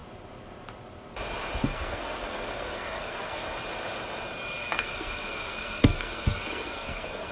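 A heat gun switched on about a second in, its fan blowing steadily with a high whine as it shrinks heat-shrink tubing over a soldered ESC wire. A few short low knocks from handling the quad frame.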